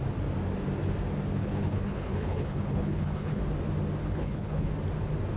genovas interior cour by night